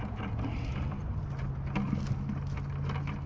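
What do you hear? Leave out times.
Boots crunching and rustling through dry grass and loose stones on a creek bank, with irregular clicks and crackles of handling, over a steady low hum.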